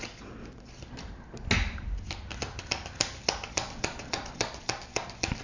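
A deck of tarot cards being shuffled by hand: many faint, quick clicks as the cards slip and snap over one another, with a soft swish about one and a half seconds in.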